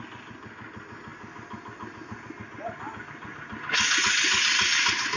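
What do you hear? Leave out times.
Small 6.5–7 hp diesel engine driving a compost trommel screen, running with a steady rapid chug.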